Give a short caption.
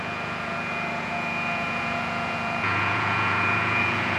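Steady whine of aircraft turbine engines running on an airfield flight line, a high tone over a low hum.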